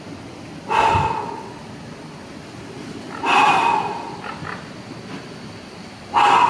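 A boulderer's hard exhalations of effort while hanging under a roof, three of them about two and a half seconds apart, each a short, forceful breath out with a bit of a grunt in it, one for each hard move.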